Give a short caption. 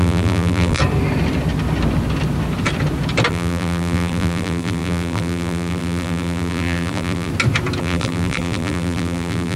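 Car engine and road noise heard from inside the cabin while driving slowly: a steady low rumble.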